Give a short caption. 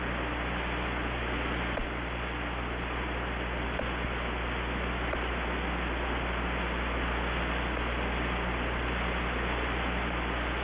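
Steady hiss and low hum of the Apollo 11 air-to-ground radio channel, open with no one transmitting.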